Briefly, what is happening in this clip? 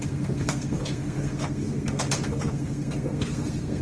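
A steady low hum with several even tones runs under the room.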